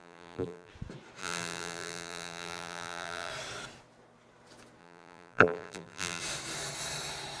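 Hand plane taking two long strokes along the edge of a hardwood panel, each a steady shaving hiss of two to three seconds. Sharp knocks come just before each stroke, the loudest about five and a half seconds in.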